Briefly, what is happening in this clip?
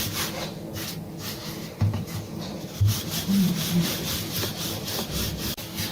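Wooden rolling pin rolling out paratha dough on a floured stone countertop: soft repeated rubbing strokes back and forth.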